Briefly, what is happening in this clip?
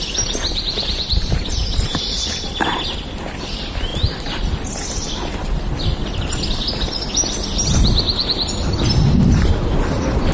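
Small birds chirping in repeated short bursts throughout.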